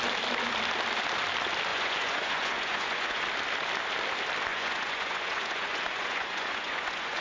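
Audience applauding, a dense, steady clapping that eases off slightly near the end.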